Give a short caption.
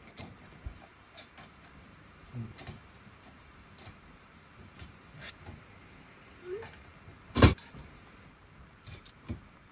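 Scattered clicks, taps and light metallic clinks of hand work on an aluminium extrusion frame and steel linear rail, as 3D-printed rail-centering guides are fitted.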